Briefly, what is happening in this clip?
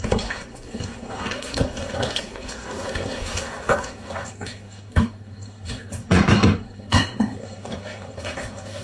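Wooden spoon stirring and knocking in a stainless steel pot of stew, with scattered clinks of pots and utensils and a few louder clatters, over a steady low hum.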